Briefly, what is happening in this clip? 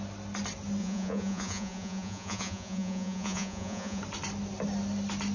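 Stainless steel loya (dough-ball) cutting machine running.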